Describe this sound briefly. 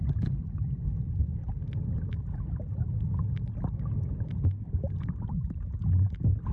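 Muffled underwater sound of water moving past a camera on a shallow coral reef.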